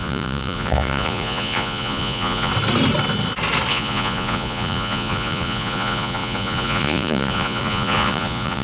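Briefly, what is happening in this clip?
Bottle-return reverse vending machine running.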